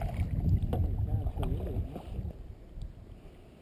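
Kayak paddling in calm water: the paddle splashing and dripping over a low rumble that dies away, with a couple of light knocks, until it is nearly quiet near the end.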